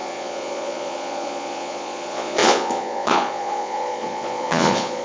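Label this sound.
baseball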